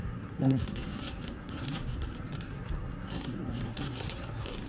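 Thin plastic bag crinkling and rustling in the hands, in irregular small crackles, as shredded ginger is shaken out of it.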